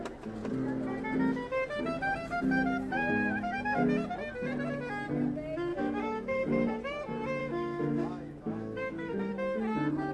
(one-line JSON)
{"title": "Flohmarkt Mauerpark, Berlin", "description": "Weg von der gegenüberliegenden Straßenseite zum Eingang des Flohmarktes. Straßenmusiker -> Sopransaxophon mit playback aus Brüllwürfel", "latitude": "52.54", "longitude": "13.40", "altitude": "48", "timezone": "GMT+1"}